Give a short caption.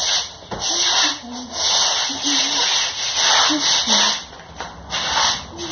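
Stiff-bristled floor brush scrubbing a wet floor spread with washing powder, in brisk, rhythmic back-and-forth strokes with short pauses.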